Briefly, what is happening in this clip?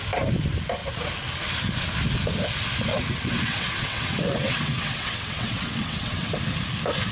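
Beef and ginger sizzling steadily in a frying pan on a portable gas stove.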